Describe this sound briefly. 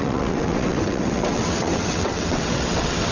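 R42 subway cars running past on elevated track, a steady loud rumble of wheels on rail.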